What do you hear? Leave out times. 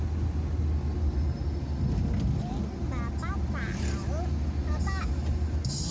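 Steady low engine and road drone inside the cabin of a moving vehicle.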